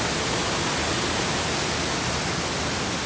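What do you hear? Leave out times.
Waterfall on a mountain creek: a steady rush of water cascading over rocks.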